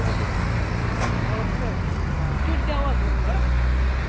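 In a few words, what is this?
street traffic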